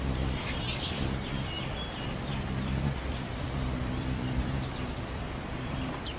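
Hummingbirds giving short high chirps, one cluster about half a second in and another near the end, over a steady low hum.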